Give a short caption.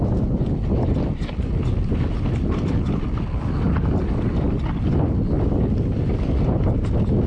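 Berria Mako full-suspension mountain bike descending a rocky dirt singletrack: tyres rolling over stones and the bike rattling and knocking over the rocks, under heavy wind noise on the microphone.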